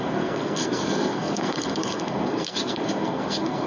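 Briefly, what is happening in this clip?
Scratching and rustling against a fleece sweatshirt, with scattered sharp clicks.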